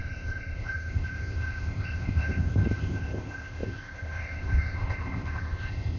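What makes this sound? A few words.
crossing bell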